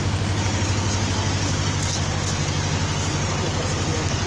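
A steady low mechanical hum, like a running engine, under a constant noisy hiss.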